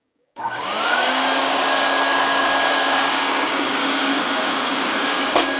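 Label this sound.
shop vac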